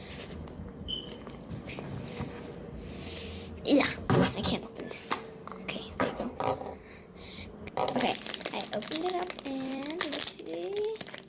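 A small plastic wrapper crinkled and torn open, in a run of sharp crackles and clicks, loudest about three and a half seconds in and again through the second half. From about eight and a half seconds in, a child's wordless humming runs under the crinkling.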